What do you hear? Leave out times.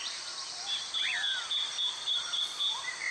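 Many birds chirping with short sweeping calls.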